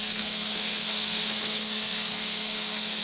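Giant ground-beef patty sizzling on an electric griddle: a steady frying hiss with a low hum underneath.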